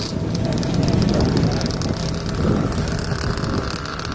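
Wind buffeting the microphone as a rough, steady rumble, with faint voices of onlookers underneath.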